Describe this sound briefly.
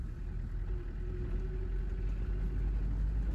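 Steady low rumble of a vehicle driving slowly on a gravel track, heard from inside the cabin: engine and tyre noise with the grainy crunch of gravel under the wheels.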